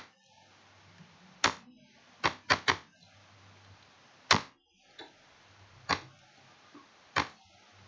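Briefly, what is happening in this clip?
Computer keyboard keys pressed one at a time: about a dozen sharp clicks at uneven spacing.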